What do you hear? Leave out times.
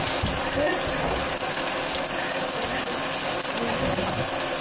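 Food sizzling in a frying pan, a steady hiss, with a few light knocks and clicks of kitchen handling.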